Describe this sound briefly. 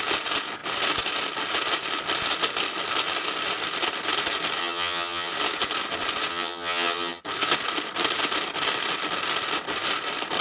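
Orange 1000-watt blender with a copper-wound motor running at speed, grinding hard pieces of dried turmeric that rattle against the blades and the stainless steel jar. It is run in pulses.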